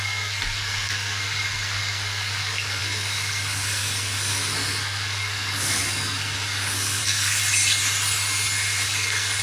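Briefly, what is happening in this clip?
Bagged vacuum cleaner running steadily over carpet: a constant high whine over a low hum.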